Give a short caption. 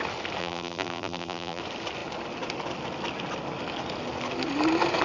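Steady rolling noise from riding a bike along a dirt road.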